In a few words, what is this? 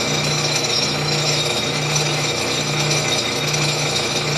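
lathe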